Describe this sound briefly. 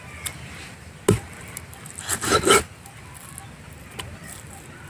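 A large kitchen knife cutting through pork skin and fat on a wooden stump block.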